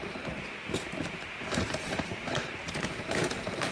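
Brown paper envelope being handled and cut open: a run of irregular paper crinkles and sharp clicks, sparse at first and thicker in the second half, with the loudest snap a little after three seconds in.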